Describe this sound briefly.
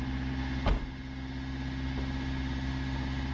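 A vehicle engine idling steadily.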